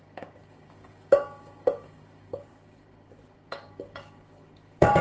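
Wooden spatula knocking against a stainless-steel mixing bowl as a thick minced-meat and potato mixture is scraped out, the bowl ringing briefly after each knock. There are about seven knocks at uneven intervals, and a louder clatter near the end.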